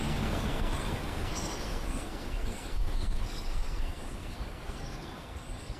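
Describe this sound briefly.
Outdoor ambience.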